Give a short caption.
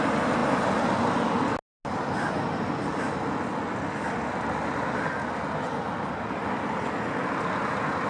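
Road traffic noise: cars passing close by over the steady hum of a Scania timber lorry's engine running while its crane works.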